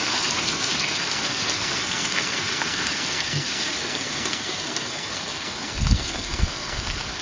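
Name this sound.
hail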